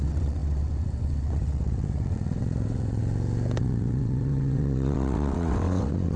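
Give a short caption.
Harley-Davidson Road Glide's V-twin engine running under the rider as the bike rolls slowly out through a crowd.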